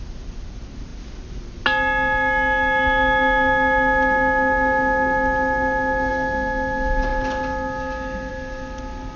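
A single bell-like chime sounds about one and a half seconds in and rings on, slowly fading over several seconds. It is played from a phone's speaker held up to a microphone.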